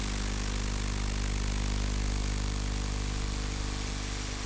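Steady low electrical hum with constant hiss, unchanging in pitch or level.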